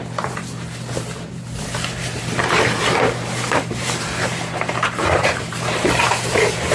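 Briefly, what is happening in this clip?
Unboxing handling: cardboard box flaps opened and a keyboard slid out of its white wrapping sheet, giving irregular rustling, scraping and light knocks.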